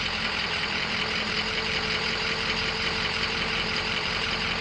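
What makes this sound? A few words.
diesel engine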